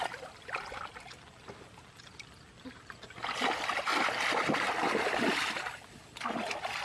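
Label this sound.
water splashing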